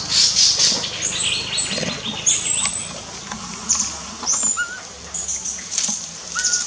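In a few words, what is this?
animal calls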